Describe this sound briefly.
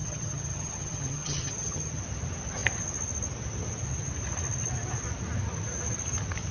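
Steady, high-pitched chorus of insects shrilling continuously, with a few faint clicks and knocks scattered through it.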